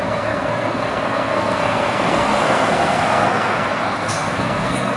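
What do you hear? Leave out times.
A 1990s Spartan fire engine's engine running as the truck pulls out.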